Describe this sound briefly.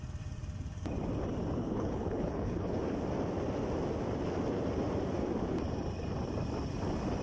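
Motorcycle riding down a hill road: wind rushing over the camera microphone mixed with engine and road noise.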